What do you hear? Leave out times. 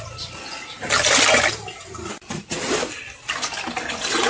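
Liquid splashing and sloshing in a bucket as a cloth filter bag of fermented jakaba fertilizer sludge is squeezed and rinsed by hand.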